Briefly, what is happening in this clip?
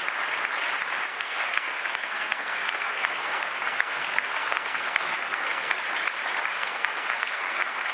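Audience applauding.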